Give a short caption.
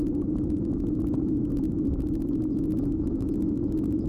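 Steady rolling rumble of a folding bicycle riding on pavement, picked up by a camera mounted on the bike, with many small rattling ticks.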